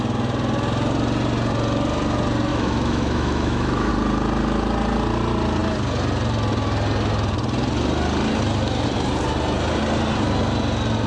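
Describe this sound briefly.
Single-cylinder engine of a 2019 Yamaha Kodiak 700 EPS ATV running steadily under way, its pitch rising and falling gently as the throttle changes.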